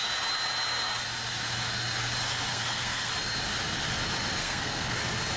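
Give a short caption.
Car-factory paint-shop noise: a steady rush of air and machinery that changes abruptly with each cut.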